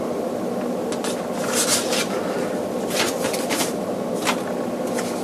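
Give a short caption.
Paper being handled: a printed booklet and a registration card shuffled between hands, giving several brief, soft rustles over a faint steady hum.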